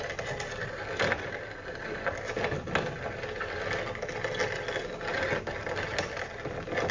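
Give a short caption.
Grain grinder running, crushing chunks of pressed black powder into grains, with an uneven rattle and irregular clicks as the pieces break up.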